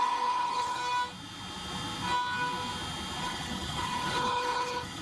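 Homebrew CNC router cutting wood: its air-cooled spindle gives a steady high whine. A second whine cuts in and out every second or so, and lower tones shift as the axes move.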